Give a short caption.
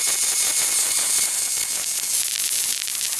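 Arc welding a steel pipe leg to a steel base plate.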